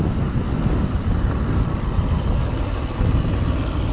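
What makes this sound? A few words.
wind noise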